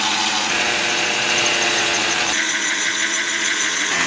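Cordless drill running steadily as it bores into concrete pavement with a long masonry bit. Its motor pitch shifts abruptly to a new level a few times.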